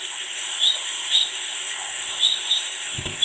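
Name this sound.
animal chirp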